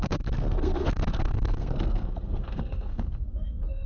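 A car crash, heard from inside the car: a sudden loud impact about a quarter second in as the car runs into the back of an SUV, followed by about three seconds of crunching and crackling.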